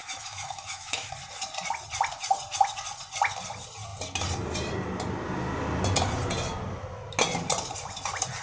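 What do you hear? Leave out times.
A spoon stirring a liquid in a stainless steel pot, clinking and scraping repeatedly against the sides.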